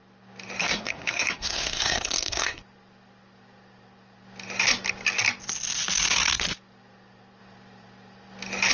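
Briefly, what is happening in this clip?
Four short bursts of scissors snipping and paper rustling. The first burst is a quick run of sharp clicks. A low steady electrical hum runs underneath.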